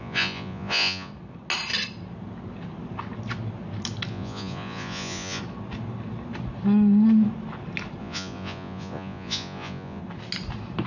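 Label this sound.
spoon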